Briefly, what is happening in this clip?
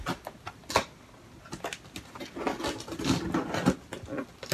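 Cardboard boxes being cut open with scissors: scattered snips and taps, with softer scraping and rustling of cardboard and tape in between.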